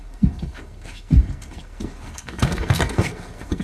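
A few dull knocks followed by a cluster of short clicks and rattles from a mountain bike's front suspension fork and brake hardware as the bike is handled and the fork pushed down.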